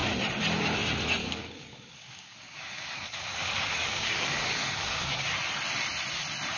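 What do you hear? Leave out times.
Gas welding torch flame hissing steadily as it welds rusted-through metal.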